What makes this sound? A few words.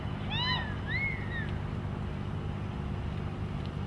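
crowd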